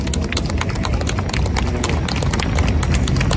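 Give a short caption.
Fireworks crackling.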